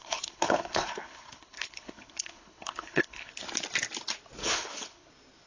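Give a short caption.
Foil trading-card pack wrapper crinkling and cards sliding against each other as they are drawn out by hand, in faint, scattered short crackles and clicks.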